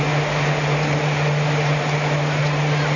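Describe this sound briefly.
Steady drone of the blowers that keep an air-supported sports dome inflated, a strong low hum with fainter steady tones above it, unbroken throughout.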